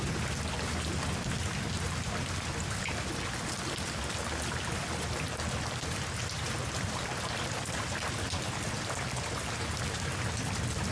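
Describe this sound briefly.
Steady rain with low rolling thunder, a rain-and-thunderstorm background track.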